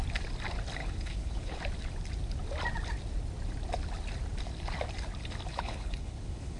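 Hands sloshing and rinsing freshly caught tilapia in shallow lagoon water, with irregular small splashes and swishes over a steady low rumble.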